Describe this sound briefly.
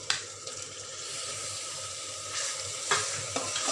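Raw minced meat sizzling as it goes into hot oil and fried onions in an aluminium pressure cooker and is stirred with a ladle.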